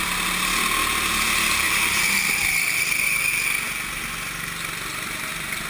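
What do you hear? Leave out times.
Small go-kart engine running under throttle.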